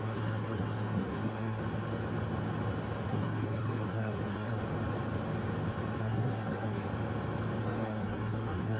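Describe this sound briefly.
Steady cockpit noise of a Cessna Citation Mustang in flight: a constant low hum and rush of airflow from its twin Pratt & Whitney PW615F turbofans, with a few steady high whining tones on top.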